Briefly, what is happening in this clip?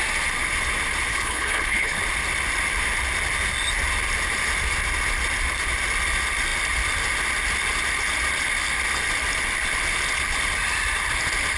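Steady rush of river current over a shallow riffle, with low wind buffeting on the microphone.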